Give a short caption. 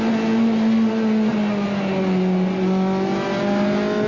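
Honda K24 four-cylinder engine heard from inside the car's stripped cabin.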